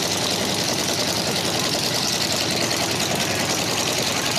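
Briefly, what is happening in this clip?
Jacobs seven-cylinder radial aircraft engine in a 1939 Plymouth truck, running steadily at idle.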